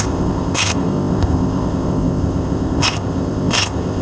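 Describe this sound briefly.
Steady road and engine noise of a car driving, heard from inside the vehicle, with five short, sharp clicks spread unevenly through it.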